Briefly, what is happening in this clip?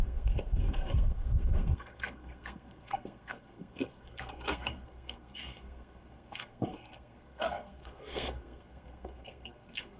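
Close-miked chewing and biting of food, pork sisig and crispy chicharon bulaklak.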